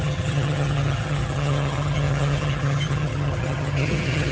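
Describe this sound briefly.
John Deere 5105 tractor's three-cylinder diesel engine running steadily under load, pulling a mouldboard plough through the soil.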